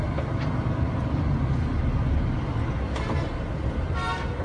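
Low, steady engine rumble of a Hyundai coach heard from inside its cabin as it moves slowly. A vehicle horn gives one short toot about four seconds in.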